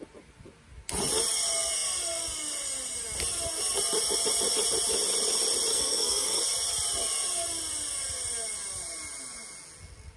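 Large German-made DC motor switched on to run in reverse: it starts suddenly about half a second in, then runs with a whine whose pitch falls steadily as it slows, dying away near the end.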